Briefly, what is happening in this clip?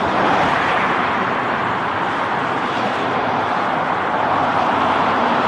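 Lockheed Martin CC-130J-30 Hercules on final approach, its four Rolls-Royce AE 2100D3 turboprops heard from a distance as a steady drone with a faint propeller hum beneath.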